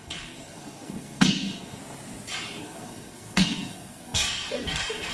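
Concept2 air rower's flywheel whooshing with each stroke, about once a second. Three sharp knocks or thuds land in between, the loudest about one and a half seconds in and another near three and a half seconds.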